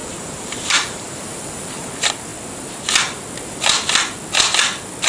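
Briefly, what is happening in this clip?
Sharp plastic snaps and clicks from a LEGO Glock 17 model's working slide and trigger being cycled, about a dozen in an irregular run, several in quick pairs.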